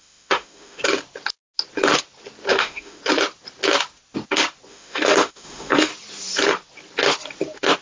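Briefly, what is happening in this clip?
Dry edible clay being bitten and crunched between the teeth close to the microphone.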